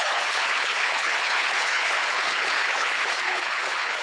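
Audience applauding: loud, steady clapping that eases slightly near the end.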